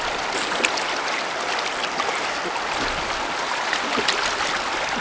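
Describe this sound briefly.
Shallow stream flowing fast over stones: a steady rush of water with small scattered splashes.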